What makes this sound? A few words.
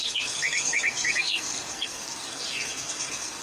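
birds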